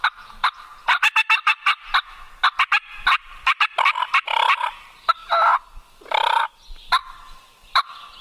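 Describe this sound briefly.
Wild turkeys calling in the woods: long runs of rapid, rattling notes in three spells, with a sharp call sliding downward between them.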